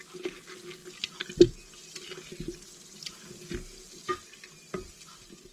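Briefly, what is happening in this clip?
A spatula stirring fermenting doburoku mash of rice, koji and liquid in a glass jar: continuous wet squelching and sloshing with frequent sharp knocks of the spatula against the glass.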